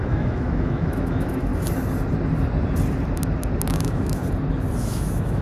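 Steady low rumble of a car's road and engine noise heard from inside the moving car, with scattered short high crackles through the middle.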